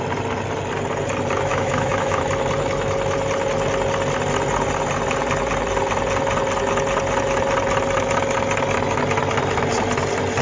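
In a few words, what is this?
meat grinder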